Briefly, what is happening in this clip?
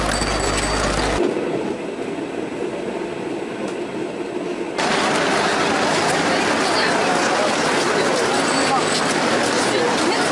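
Urban street traffic: a steady mix of motor vehicle engines and street noise with indistinct voices, changing abruptly at several cuts between shots.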